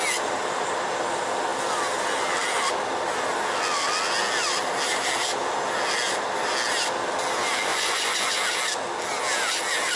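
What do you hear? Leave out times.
Electric nail drill with a sanding band bit grinding an acrylic nail in repeated short passes.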